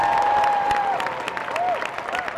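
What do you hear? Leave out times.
Crowd applauding and cheering: dense clapping throughout.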